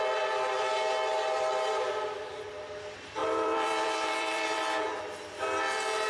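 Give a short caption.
Amtrak GE P42DC locomotive's air horn sounding a series of blasts as the train approaches.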